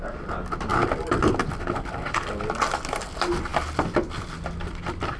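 Plastic shrink wrap on a sealed trading card box being slit and crinkled, with scattered sharp clicks and taps of the cardboard box being handled and opened.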